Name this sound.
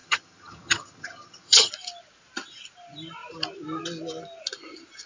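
clicks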